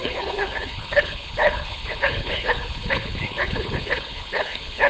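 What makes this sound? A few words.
dog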